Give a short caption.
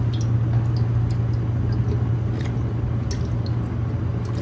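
Cooking oil poured in a thin stream into a hot non-stick pan already holding ghee: a soft trickle with scattered small ticks, over a steady low hum.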